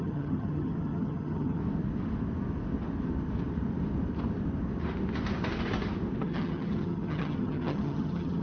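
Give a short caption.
Hand hammer striking hot square steel bar on an anvil: about eight ringing blows in quick succession.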